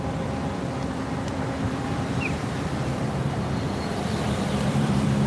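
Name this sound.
engine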